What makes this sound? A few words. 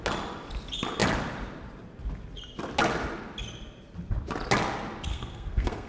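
squash ball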